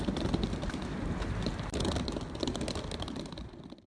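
Outdoor ambience with a low steady rumble and a rapid scatter of small clicks and ticks, fading and then cutting off suddenly at the end.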